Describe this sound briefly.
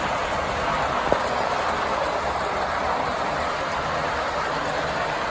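Model train running on its track: a steady whirring rattle of the locomotive's motor and the wheels of a long string of freight cars rolling over the rails.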